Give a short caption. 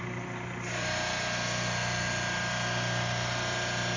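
Jet 16-32 Plus drum sander running with a steady motor hum.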